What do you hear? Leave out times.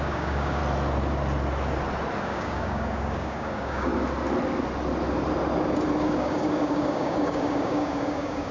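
Road traffic noise.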